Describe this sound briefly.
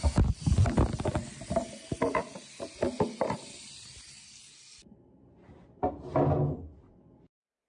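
Water running steadily in a bathroom.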